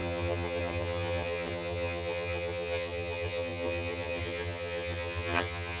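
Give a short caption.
Homemade tin-can Stirling engine running over a gas burner, its wire crank and flywheel ticking in a fast, even rattle.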